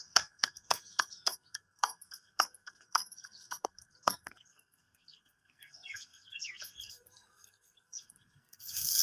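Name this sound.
dough slapping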